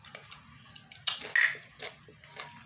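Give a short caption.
Close-up chewing of a spicy pounded cucumber salad with snails, with small wet clicks and crunches from the mouth over a faint low hum.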